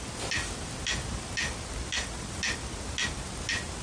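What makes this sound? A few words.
clock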